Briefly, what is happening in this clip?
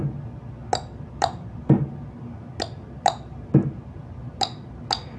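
Steel open-end spanner clinking on the bolts of a refrigerant filter-drier housing's end cover as they are worked loose.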